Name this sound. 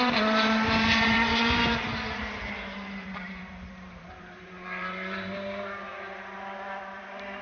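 race car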